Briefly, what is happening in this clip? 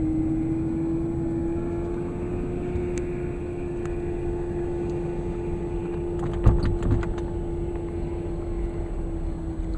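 A boat motor runs with a steady hum over a low rumble.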